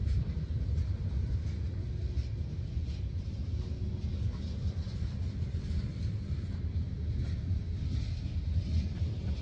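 Freight cars of a mixed freight train rolling past close by: boxcars, tank cars and covered hoppers. Their wheels make a steady low rumble on the rails, with scattered clicks and clanks.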